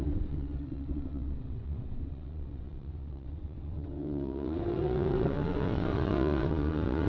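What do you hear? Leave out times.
Sports car engine accelerating hard through the gears: its note rises and falls back several times.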